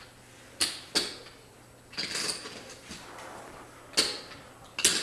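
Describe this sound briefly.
Poker chips clicking and clattering in short, irregular bursts as they are handled and stacked.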